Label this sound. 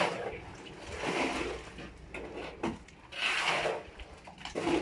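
shovel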